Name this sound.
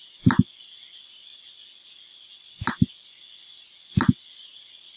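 computer mouse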